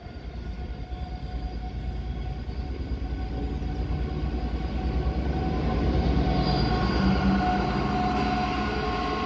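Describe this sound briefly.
Diesel locomotive of an engineering train running past.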